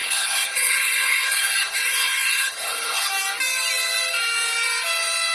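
Two-tone fire-engine siren, the European high-low horn, sounding continuously as the fire trucks drive past, its notes alternating back and forth.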